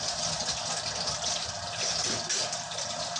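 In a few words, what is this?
water tap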